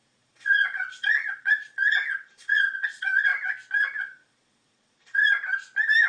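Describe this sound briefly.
Male cockatiel singing: one short call.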